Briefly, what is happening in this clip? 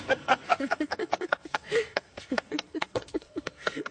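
A man laughing hard in a quick, uneven run of laughs.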